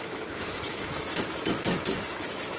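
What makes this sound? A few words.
cooking pot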